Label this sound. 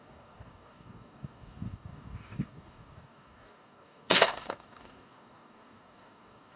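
air rifle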